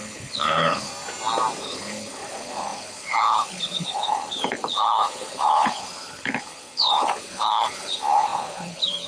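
A wild animal calling over and over, short pitched calls roughly once a second, with faint bird chirps high above them.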